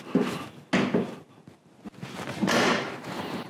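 BMW F33 4 Series hood being lowered and pushed shut, with a few knocks and one louder thud just before two and a half seconds in as it closes.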